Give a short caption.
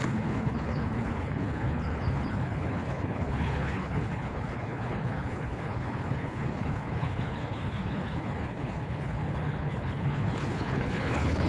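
Outdoor street ambience with a steady traffic hum.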